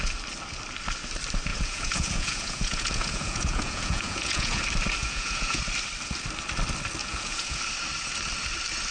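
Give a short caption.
Mountain bike descending a dirt and leaf-covered trail: the tyres crunch over the ground and the bike rattles and knocks over bumps.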